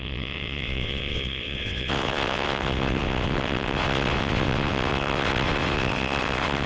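Loud rushing wind buffeting the rocket's onboard microphone as it falls back toward the ground, a low rumble that about one and a half seconds in jumps suddenly to a harsh, steady hiss.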